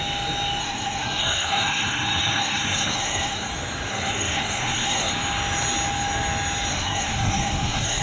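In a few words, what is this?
jet engine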